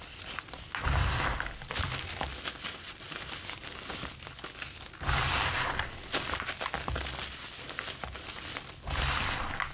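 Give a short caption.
Hands squeezing and crumbling reformed gym chalk, chunks and loose powder: a gritty crunching and hissing with small crackles.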